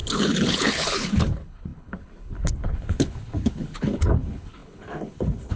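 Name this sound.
live well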